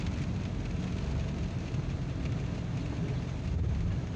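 Rain and tyres on a wet road heard from inside a moving car's cabin: a steady hiss over a low, even rumble. A brief louder thump comes about three and a half seconds in.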